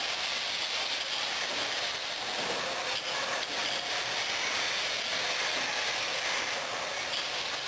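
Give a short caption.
Somerset & Dorset Joint Railway 7F 2-8-0 steam locomotive moving slowly past, with a steady hiss of escaping steam.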